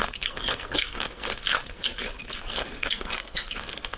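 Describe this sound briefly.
Close-miked eating of cooked crayfish: irregular crunching and crackling as the shells are bitten, mixed with chewing, keeps on without a break.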